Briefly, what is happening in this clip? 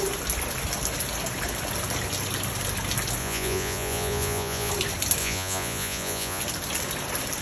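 Steady rain pattering on a garden fish pond and on the plants around it, with scattered drip ticks.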